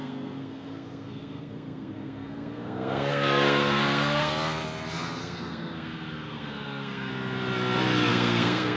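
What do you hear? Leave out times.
Ducati Panigale V4 sport bike's V4 engine revving hard, its pitch climbing and dropping repeatedly through the gears.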